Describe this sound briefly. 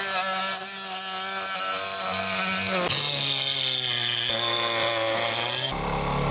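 Jigsaw cutting a circle out of a plywood panel.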